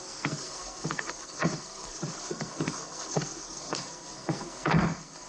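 Steady, evenly spaced ticking or tapping, a little under two strokes a second, with one louder knock about four and a half seconds in.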